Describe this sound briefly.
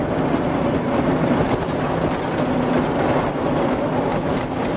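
Vehicle driving over a sandy, corrugated dirt track: a steady drone of engine and tyre noise with frequent small knocks and rattles from the corrugations.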